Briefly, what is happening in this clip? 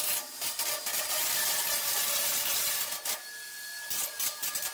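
Electric angle grinder grinding the cut edges of a steel oil drum, a harsh metal-on-abrasive rasp over the motor's steady whine.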